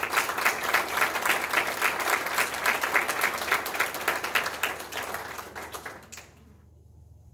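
Audience applauding, many hands clapping in a dense patter that dies away about six seconds in.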